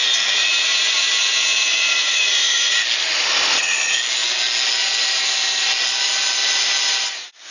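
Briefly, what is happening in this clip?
Handheld angle grinder with a shrouded disc grinding steel anchor bolts down below the surface of a concrete floor.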